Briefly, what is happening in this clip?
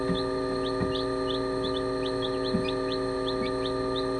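Newly hatched chicks peeping, many short falling chirps coming thick and fast, with a few soft knocks, over a steady electrical hum.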